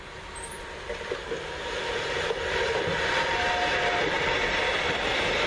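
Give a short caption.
Electric locomotive hauling a long container freight train passing close by.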